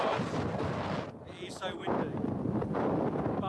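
Strong wind buffeting a phone's microphone in gusts: a rushing noise that eases about a second in and picks up again around the two-second mark. Brief faint snatches of voice come through near the middle and the end.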